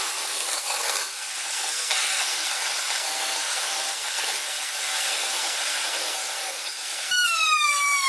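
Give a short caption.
Table saw cutting a thin strip of wood: a steady rasping hiss of blade through wood.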